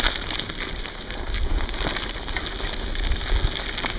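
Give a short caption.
Mountain bike tyres rolling over snow: a steady crackling crunch with many small clicks.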